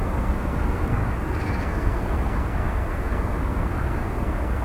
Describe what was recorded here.
up on the city, it seems like all the noise is coming there, car traffic, factories, a few winter birds across the recording. PCM-M10, SP-TFB-2, binaural.